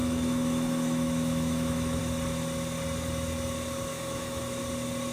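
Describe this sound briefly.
Electric potter's wheel motor running with a faint, steady hum as the wheel spins.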